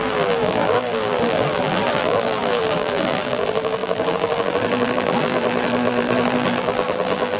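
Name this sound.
motorcycle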